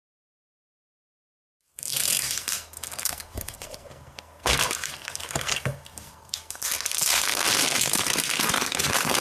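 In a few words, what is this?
plastic bag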